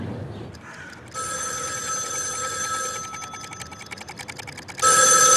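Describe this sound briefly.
Landline telephone bell ringing for an incoming call.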